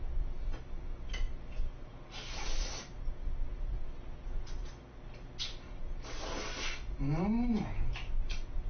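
A man slurping spaghetti noodles into his mouth twice, about two and six seconds in, with wet chewing and small clicks between. Just after the second slurp comes a short hummed 'mm' that rises and falls.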